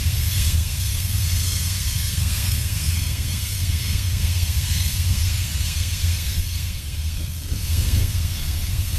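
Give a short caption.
Freight cars of a mixed freight train rolling past at close range: a steady low rumble of wheels on rail, with steady high-pitched noise over it and a few faint knocks.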